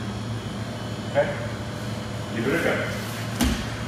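Grappling on a martial-arts mat: two brief, faint voice sounds, then a dull thud of a body on the mat near the end, over a steady low room hum.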